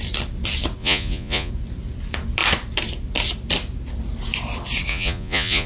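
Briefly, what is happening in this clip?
Tarot deck being shuffled by hand: a quick, irregular run of crisp clicks of cards against each other.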